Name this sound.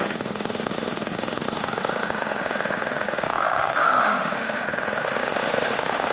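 chainsaw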